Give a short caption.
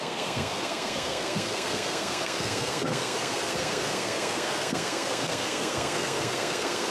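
Steady rushing noise like running water, with a few faint ticks scattered through it.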